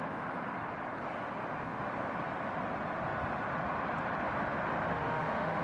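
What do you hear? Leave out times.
Airbus A380 on final approach, its four Rolls-Royce Trent 900 engines making a steady jet rumble that grows slowly louder as the aircraft comes closer.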